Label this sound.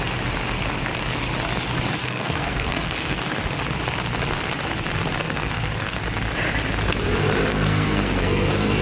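car traffic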